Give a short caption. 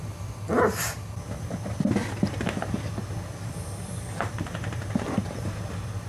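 Boxer puppies scuffling in play.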